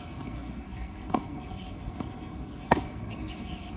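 Tennis rally with rackets hitting the ball: a fainter, distant racket hit about a third of the way in, a soft ball bounce a little after halfway, then a sharp, loud close racket hit about three seconds in.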